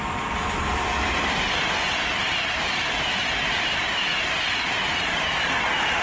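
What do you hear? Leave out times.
Passenger train passing at speed.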